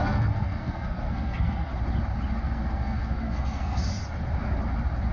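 Tatra 815 dump truck's air-cooled V10 diesel running steadily with its tipper body raised, unloading soil onto a heap. A short hiss about three and a half seconds in.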